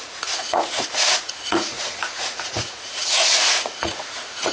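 Wooden rolling pin rolling out puff pastry dough on a wooden board: swishing passes over the dough with several sharp wooden knocks of the pin against the board.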